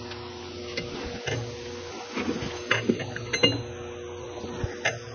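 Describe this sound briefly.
Outside micrometer being fitted and tightened on polished steel crankshaft journals to check their size: irregular small clicks and light metallic taps from the ratchet thimble and frame, over a faint steady hum.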